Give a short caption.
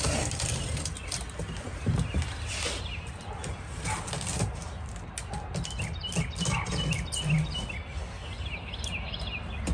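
Knife slicing through the clear plastic wrap on a cardboard box, with the plastic crackling and rustling as it is cut and pulled away. Birds chirp now and then.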